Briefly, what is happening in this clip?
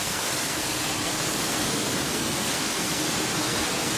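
Steady rushing cabin noise inside a Boeing 737-800: airflow and its CFM56 engines heard from a window seat, with a faint low steady hum underneath.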